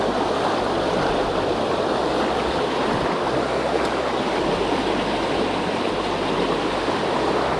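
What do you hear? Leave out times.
Steady rush of a small river's flowing water, even and unbroken.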